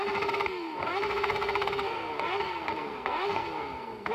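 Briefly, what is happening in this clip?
Suzuki GSX-F inline-four engine at a standstill, revved hard over and over with its headers glowing red-hot.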